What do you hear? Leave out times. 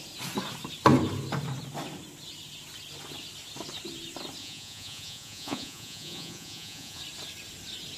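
Birds chirping against a steady high hiss, with a few sharp knocks.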